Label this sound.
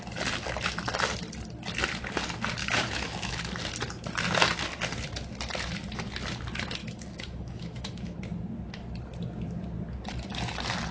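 wrapper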